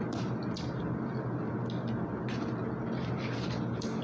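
Plastic spoon scraping through rice in a plastic takeaway meal tray, with a few sharp clicks of plastic cutlery against the tray, over a steady room hiss.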